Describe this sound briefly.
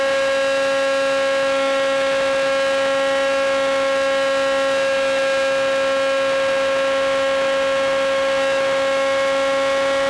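Slow Flyer 1400 model plane's motor and propeller running steadily under power, heard from on board as a loud, constant high-pitched whine with a clear drone underneath.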